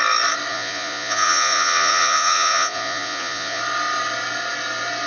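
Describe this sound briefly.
Bench grinder running with a hardened steel bolt and slider-pin piece held against the corner of the wheel, grinding a notch into its face. A steady grinding whine.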